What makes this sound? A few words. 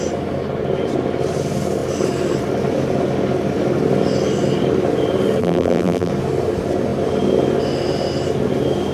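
engine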